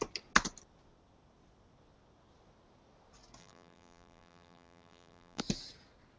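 Clicks and key taps on a computer: a quick run of several in the first second, then a short pair near the end, with faint room tone between.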